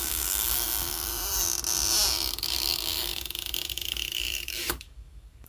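An iPhone XS Max battery's stretch-release adhesive strip being pulled out slowly with tweezers, creaking as it stretches. It comes free with a sharp snap about four and a half seconds in, followed by a few light clicks of tweezers on the phone's board.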